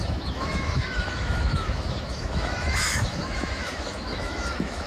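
Wild birds calling around a pond: short, thin whistled calls repeating throughout, and one harsh call about three seconds in. A low rumble runs underneath.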